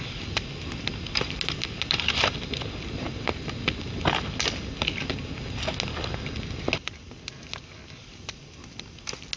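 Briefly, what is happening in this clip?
Wood campfire crackling, with irregular sharp pops over a low steady rumble.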